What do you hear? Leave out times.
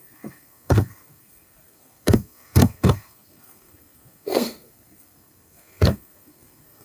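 Computer keyboard keys pressed one at a time, six heavy knocks at a slow, uneven pace as a word is typed letter by letter. A softer, longer rustle comes between the last two.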